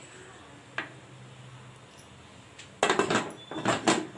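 Aluminium pressure cooker lid being fitted and closed: one metal click about a second in, then quick, repeated metallic clattering and knocking from about three seconds in.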